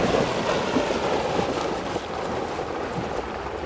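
Water splashing and churning as a golden retriever wades and then swims out through a river, fading steadily as the dog moves away.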